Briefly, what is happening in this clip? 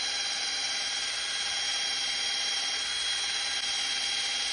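Handheld rotary polisher spinning a yellow foam pad with light polish over a glossy 3D-printed helmet shell. It is the fine polishing stage that takes out light scratches and swirls. The motor runs at a steady speed with a whine of several steady tones.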